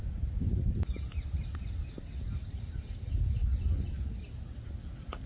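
Birds chirping faintly over a steady low rumble. There is a small click about a second in and a single sharp crack near the end.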